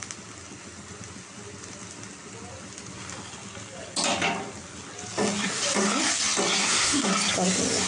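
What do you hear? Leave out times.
Steel spatula stirring chicken kebab pieces through sizzling masala in a nonstick pan. It starts faint.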